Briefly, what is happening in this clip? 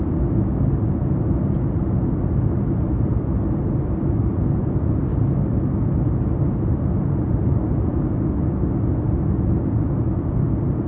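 Steady, low rushing noise inside the cabin of a Boeing 787-9 in flight: jet engines and airflow.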